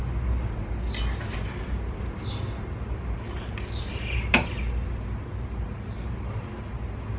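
A click-type torque wrench on a diesel cylinder-head bolt gives one sharp click about halfway through as it reaches its set torque. Short falling bird chirps sound now and then over a steady low rumble.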